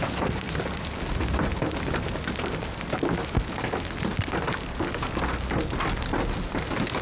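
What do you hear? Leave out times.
Rain on a vehicle, heard from inside.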